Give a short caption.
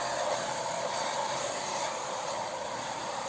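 Philips ThermoProtect hair dryer with a diffuser-style head blowing steadily, with a slightly wavering hum.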